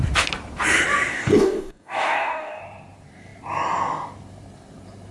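Rustle of a handheld camera being handled, with a sharp knock about a second in. Then a woman gasps in dismay, twice, the second gasp shorter and sharper, about three and a half seconds in.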